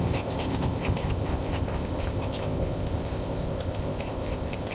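Small dogs panting softly, with faint scattered ticks, over a low steady rumble.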